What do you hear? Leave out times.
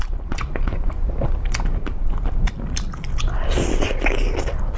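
Close-miked eating of cola chicken wings.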